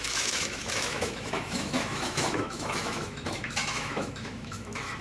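Instant ramen's plastic wrapper crinkling and rustling in a run of irregular crackles as the packet is torn open and the dry noodle block is pulled out into a bowl.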